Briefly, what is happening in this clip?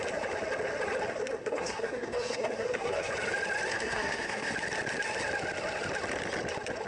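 Onboard sound of a WPL K-1 1:12 RC truck's small electric motor and gearbox whining as it drives over dirt and gravel. The pitch rises and falls with the throttle, and it drops out briefly a few times when the throttle is let off.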